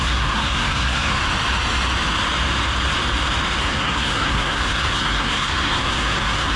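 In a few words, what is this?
firework fountain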